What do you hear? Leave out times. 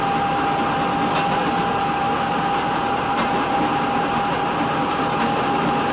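Rail patrol car running along the track: steady engine and wheel-on-rail noise, with a constant high whine over it.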